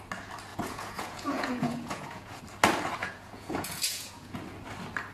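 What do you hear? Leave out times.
Light handling noise: a kitchen knife tapping and scraping on a small cardboard box as it is cut open.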